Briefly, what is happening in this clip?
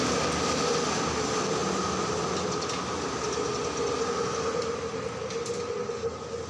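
Steady mechanical rumble with a constant high hum, swelling and easing slightly in loudness.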